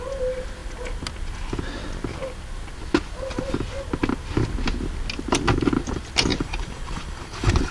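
Light handling knocks and rustles of plastic interior console trim, with two sharp clicks about three seconds apart.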